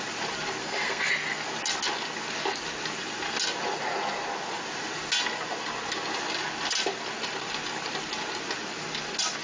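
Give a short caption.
Electric popcorn popper running with a steady hiss while kernels pop.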